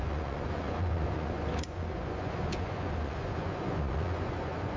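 Steady, heavy mechanical rumble of machinery running, like an industrial or engine sound bed. Two sharp clicks about a second apart come a third of the way in, and a faint high whine runs over it.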